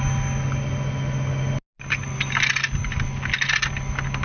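A steady low machine hum, then, after a sudden cut, a lifting chain clinking in several short metallic rattles as it takes up a hanging worm wheel.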